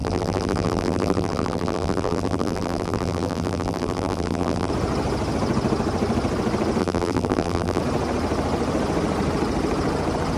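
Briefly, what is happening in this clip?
Robinson R44 Raven helicopter's rotor and piston engine running, heard from inside the cabin as it hovers low and settles onto the ramp to land.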